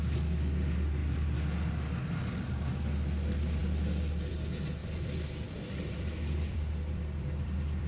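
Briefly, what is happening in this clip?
Bobcat 463 skid steer's diesel engine running as the machine drives with its plow blade.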